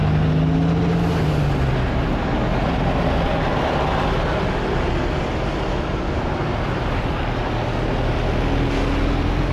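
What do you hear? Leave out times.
City-street traffic with buses passing on a wet road: a steady wash of tyre and engine noise.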